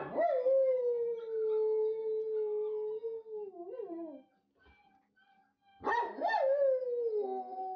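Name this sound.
dog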